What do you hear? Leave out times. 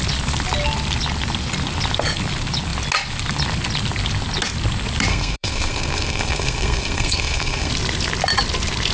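Stingray pieces deep-frying in a wok of oil.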